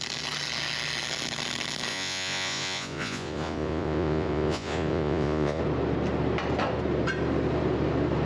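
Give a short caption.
MIG welding arc from a Miller CP300 cranked to full output, 44 volts and 700 inches per minute wire feed.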